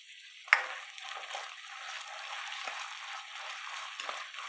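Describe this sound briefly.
Sliced onions, capsicum, cashews and dried chillies sizzling in a hot wok.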